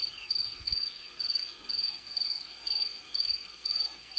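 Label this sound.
cricket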